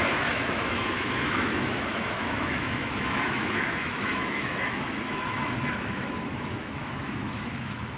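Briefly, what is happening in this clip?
Jet airliner engines running as the plane taxis, with road traffic passing close in front.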